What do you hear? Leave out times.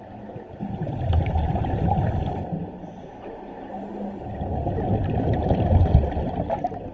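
Scuba divers breathing through their regulators, heard underwater.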